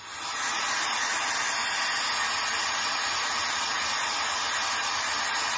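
A motor-driven air blower or extractor, the kind that draws workshop dust, running with an even rushing hiss. It cuts in abruptly and holds steady.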